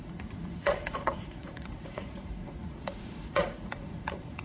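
Black plastic cushion compact handled and opened by hand: a few sharp plastic clicks and taps, the two loudest about a second in and about three and a half seconds in.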